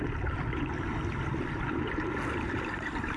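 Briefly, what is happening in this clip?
Underwater water noise heard through a dive camera's housing.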